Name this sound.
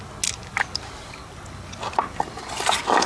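water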